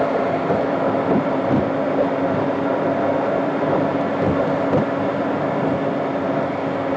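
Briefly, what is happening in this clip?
A car driving along a road, with steady engine and tyre noise.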